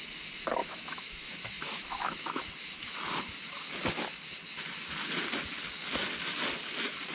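Steady, high-pitched chirring of an evening insect chorus, likely crickets. Scattered close clicks and rustles sound over it, the sharpest about half a second in.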